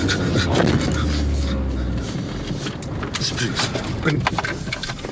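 Car interior: a low engine and road hum that stops about two seconds in, with scattered clicks and rustling and an indistinct voice.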